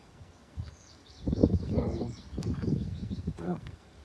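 A small songbird singing a quick run of high, falling chirps, starting about a second in and lasting a little over a second.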